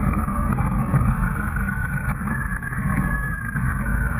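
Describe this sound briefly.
Motorcycle engine and wind noise picked up by a camera mounted on the riding bike, loud and steady.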